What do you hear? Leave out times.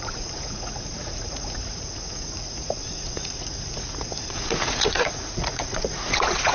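Kayak in moving water.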